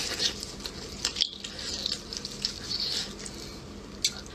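Wet squishing and smacking as braised meat is torn from shank bones with gloved hands and chewed, in short irregular bursts.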